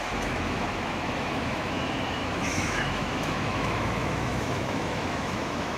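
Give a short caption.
Street traffic noise around a standing Hess articulated trolleybus.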